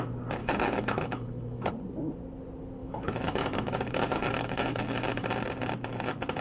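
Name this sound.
arc welder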